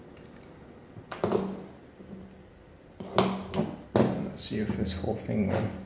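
Brass and steel parts of an antique arithmometer clinking and scraping as its top plate is worked loose from the mechanism: one clatter about a second in, then a run of sharper knocks and scrapes from about halfway on.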